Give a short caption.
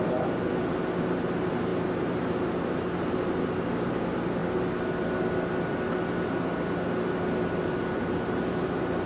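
Steady hum and rushing noise from the LASIK laser suite's equipment, with a faint constant high whine running throughout.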